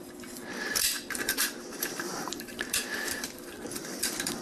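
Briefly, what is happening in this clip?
Scattered small metallic clicks and taps of a cable clamp connector and its nut being fitted by hand into a dishwasher's electrical junction box.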